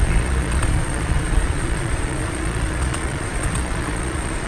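Three soft computer mouse clicks, each a quick double tick, over a steady low hum.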